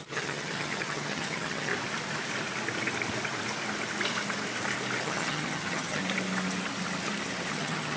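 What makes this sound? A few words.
ambient noise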